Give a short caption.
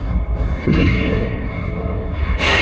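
A man breathing hard after exertion.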